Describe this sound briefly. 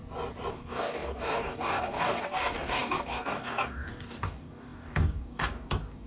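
The plastic nozzle of a squeeze bottle of white craft glue scraping and rubbing along a kraft cardstock flap as glue is laid down, a faint scratchy sound.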